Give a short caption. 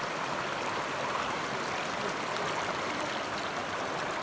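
Shallow mountain creek flowing over a cobble streambed: a steady, even rush of running water.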